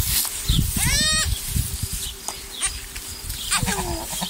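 Goat bleats: a high bleat about a second in and a shorter falling call about three and a half seconds in, from a nanny goat and her newborn twin kids, over low rumbling noise.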